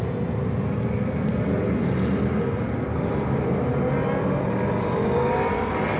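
Steady engine rumble and road noise from a moving vehicle travelling among a group of motorcycles. Engine pitch climbs from about three and a half seconds in as the traffic speeds up.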